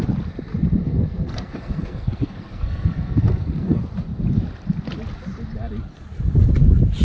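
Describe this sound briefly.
Wind buffeting the microphone on an open boat.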